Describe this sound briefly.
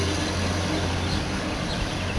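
A motor vehicle's engine.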